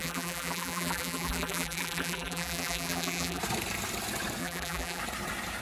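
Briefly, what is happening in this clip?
Water running and trickling steadily into a backyard koi pond.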